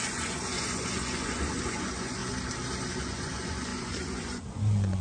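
Water spraying from a handheld shower head into the plastic bowl of a portable chemical toilet, filling the bowl with flushing water; the steady spray stops about four and a half seconds in.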